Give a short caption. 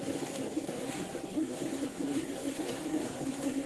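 Plastic scrap granulator running with a steady, loud mechanical drone, the machine that grinds reject caps and runners back into flakes for reuse.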